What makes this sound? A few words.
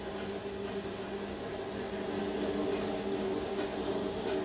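pliers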